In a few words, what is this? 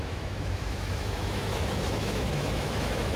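flowing water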